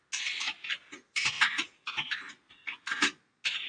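Computer keyboard typing in short runs of keystrokes, five or six quick clusters with brief silent gaps between them.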